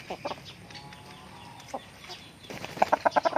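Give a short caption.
Backyard chickens, a rooster and hens, clucking with short calls while foraging, over scattered sharp taps and rustles.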